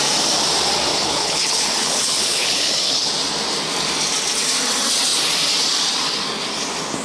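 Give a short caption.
Road traffic on wet asphalt.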